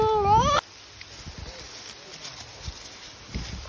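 Alpaca humming: one high, wavering hum in the first second that sags and then rises in pitch before cutting off sharply.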